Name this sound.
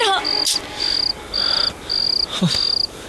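cricket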